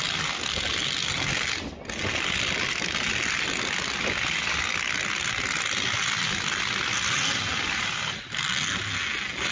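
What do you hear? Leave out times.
Engines of several battered compact pickup trucks revving hard and running loudly through upright exhaust pipes, rising and falling in pitch as they push through the mud.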